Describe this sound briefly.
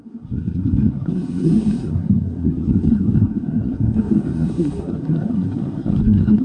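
Scuba diver breathing through a regulator underwater.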